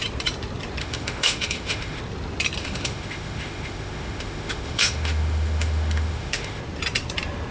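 Small metal clicks and clinks as the rotisserie spit and fork of an Ultrean air fryer oven are handled and fitted together, scattered and irregular, with a sharper click about four and a half seconds in.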